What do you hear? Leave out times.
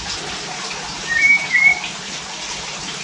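White-rumped shama (murai batu) calling sparsely over a steady background hiss.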